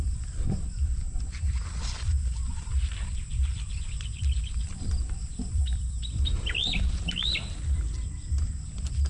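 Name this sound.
bird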